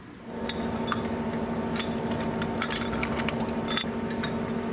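Construction machinery running steadily, starting about half a second in, with frequent light metallic clinks and knocks over it.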